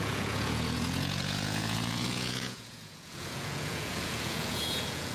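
Street traffic dominated by a nearby motor vehicle engine whose pitch rises as it speeds up. It cuts off abruptly about two and a half seconds in, and steadier traffic noise follows.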